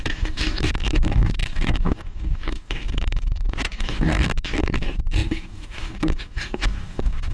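Loud handling noise on a GoPro action camera: fingers rubbing, gripping and knocking against the camera body right at its microphone, with many sharp knocks and scrapes.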